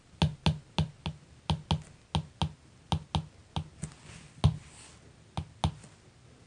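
Stylus tips clicking and tapping against a tablet screen while handwriting: a quick, irregular series of sharp clicks, about three a second.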